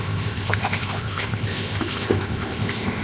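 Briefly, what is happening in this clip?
Swamp water splashing and sloshing as a person wades and sweeps a hand net through it, with scattered small clicks and splashes. A steady low hum sits underneath.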